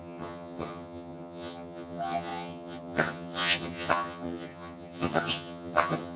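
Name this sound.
pickleball paddle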